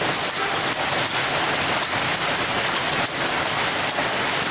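Small hail pelting down hard, a loud, steady hiss of countless small impacts on the lawn and trampoline.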